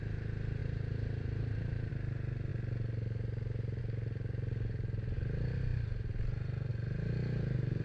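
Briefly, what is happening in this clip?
BMW G310R's 313 cc single-cylinder engine running at low revs with a few short rises in revs.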